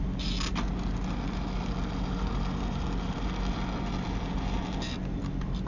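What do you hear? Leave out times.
Brother EP-43 thermal typewriter printing its built-in demo page.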